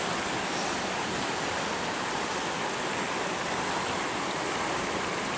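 Shallow stream rapids rushing steadily over rocks close by.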